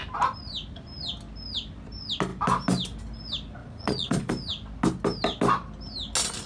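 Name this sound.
bird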